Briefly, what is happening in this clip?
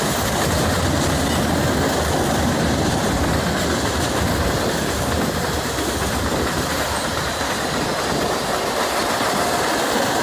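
Freight cars of a long mixed freight train rolling past, their steel wheels running on the rails in a loud, steady rumble.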